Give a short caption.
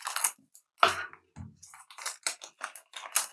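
Foil wrapper of a trading-card pack being torn open and crinkled.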